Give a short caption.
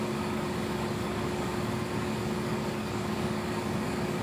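Cessna single-engine plane's piston engine and propeller droning steadily in level cruise flight, an unchanging hum with no change in power.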